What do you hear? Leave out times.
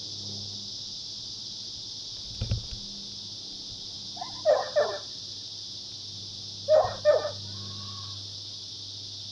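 Steady high-pitched buzzing of a cicada chorus.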